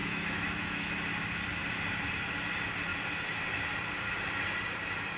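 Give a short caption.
Coal train's hopper wagons rolling past, with several steady high ringing tones over the rumble of the wheels; the sound eases slightly as the last wagons go by.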